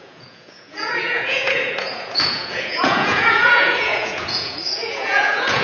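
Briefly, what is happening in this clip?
A basketball bouncing on a hardwood gym floor amid indistinct shouting from players and onlookers in a large gymnasium.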